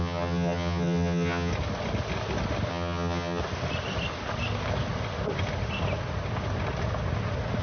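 Wind buffeting the microphone over the steady rumble of a vehicle rolling along a gravel road, with small crackles from the tyres on the gravel.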